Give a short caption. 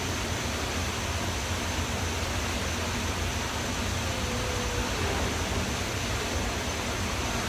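Steady, featureless background hiss with no distinct sounds in it.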